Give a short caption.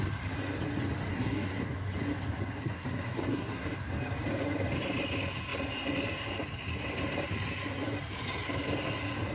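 Wood lathe spinning a hardwood spindle while a flat steel scraper cuts into it, with a steady low motor hum under the cutting noise.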